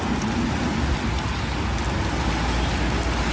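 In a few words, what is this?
traffic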